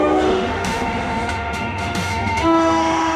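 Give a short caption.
Multi-chime air horn of an approaching NJ Transit diesel locomotive, sounded in several long blasts whose chord shifts from one blast to the next, over the low rumble of the locomotive.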